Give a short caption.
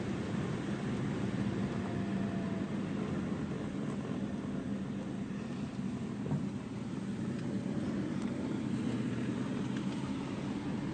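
Car driving steadily, its engine and tyre noise heard from inside the cabin as an even, low hum.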